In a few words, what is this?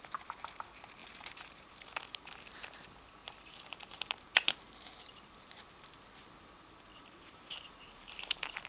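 plastic bag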